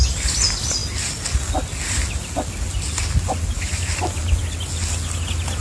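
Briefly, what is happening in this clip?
Chickens.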